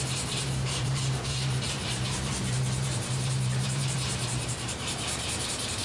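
A large paper blending stump scrubbing charcoal into drawing paper in quick repeated strokes, a soft scratchy rubbing. A steady low hum runs underneath and stops about four and a half seconds in.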